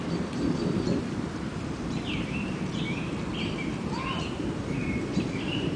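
A bird chirping in short, repeated phrases over a low, continuous rumble of distant thunder, with a single click at the very start.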